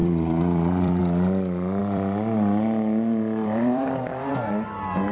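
Side-by-side off-road vehicle's engine running at high revs, the pitch wavering with the throttle; the revs dip and pick up again near the end.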